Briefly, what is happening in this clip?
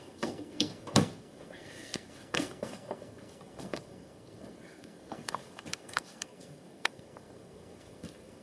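Irregular knocks and clicks of kitchen handling, things being picked up, moved and set down on a counter.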